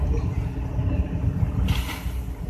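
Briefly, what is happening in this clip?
Fishing boat's inboard engine running steadily underway, a low, constant rumble.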